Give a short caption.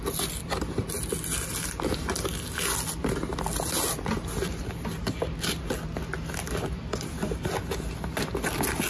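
Cardboard box flap being pulled up and torn open by hand: irregular scratchy tearing and crinkling with many small sharp clicks.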